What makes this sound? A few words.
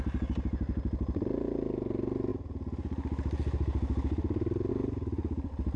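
motorcycle engine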